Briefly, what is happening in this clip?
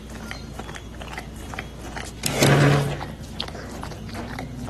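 Dog licking and chewing food: a run of small, quiet clicks from its mouth and tongue.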